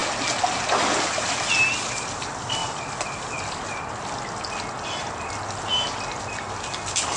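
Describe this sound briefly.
Pool water lapping and splashing as dogs paddle through it.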